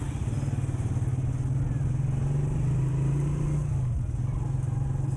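Motorcycle engine running steadily at low riding speed. Its pitch rises slightly, then eases off about three and a half seconds in.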